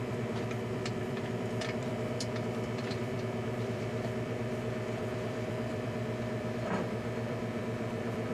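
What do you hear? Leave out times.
Sunbeam microwave oven running with a steady electrical hum.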